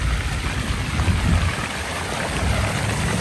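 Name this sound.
water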